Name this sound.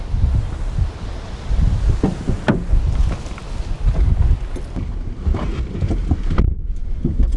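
car door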